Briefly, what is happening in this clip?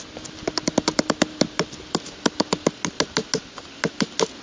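An axe chopping and hewing a pine log.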